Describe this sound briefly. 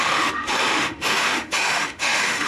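A turning tool cutting an areca root blank spinning on a wood lathe: a continuous scraping hiss of shavings peeling off the wood, broken by many brief gaps.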